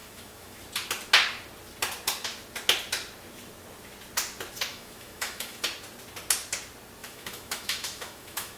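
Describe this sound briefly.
Two people's hands clapping and slapping together in a hand-clapping routine.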